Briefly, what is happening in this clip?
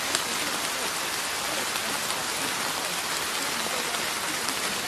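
Steady rain-like hiss with a fine patter of drops, even and unchanging throughout, used as the masking track of a subliminal audio.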